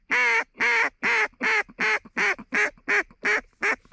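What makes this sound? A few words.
duck call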